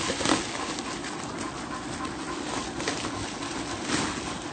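Plastic bubble wrap rustling and crinkling as hands unwrap a packaged die-cast toy, with a few soft crackles.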